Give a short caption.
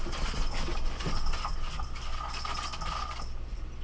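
A cat moving about on a wooden shelf: light scratches and small knocks.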